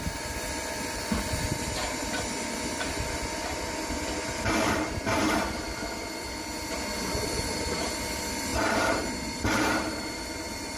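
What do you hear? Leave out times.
A 4-4-0 steam locomotive standing under steam.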